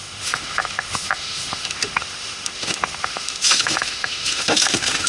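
Irregular taps, knocks and wet slaps from handling freshly netted mullet and dropping them into a plastic cooler, with two louder scuffling bursts a little past halfway.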